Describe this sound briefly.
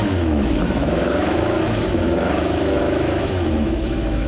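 Toyota 4A-G twin-cam four-cylinder engine, running on an engine stand with quad side-draft carburetors and a straight-pipe exhaust, revved by hand on the throttle linkage. It is blipped up and back down several times, holding a steady speed in between.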